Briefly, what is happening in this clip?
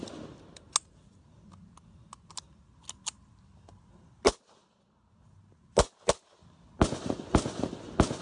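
Blank-gun pistol shots.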